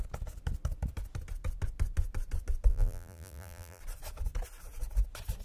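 Paintbrush scratching and rubbing quickly across the paper of a spiral-bound sketchbook, close to the microphone, in a rapid run of short strokes that thins out for a while past the middle.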